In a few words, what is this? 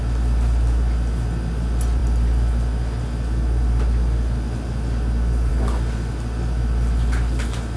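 mechanical hum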